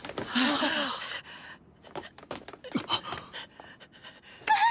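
Ragged, pained panting and gasps from a hurt person struggling to breathe. A short voiced gasp comes near the end.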